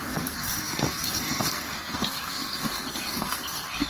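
Horses munching feed off the ground: a string of soft, irregular crunches about every half second to second.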